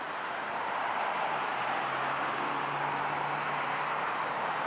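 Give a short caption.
Steady rush of road traffic noise from passing vehicles.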